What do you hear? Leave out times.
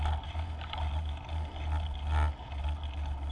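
Wind rushing over a scooter-mounted action camera's microphone as the scooter rolls along, with a steady low rumble and scattered knocks and rattles from the ride.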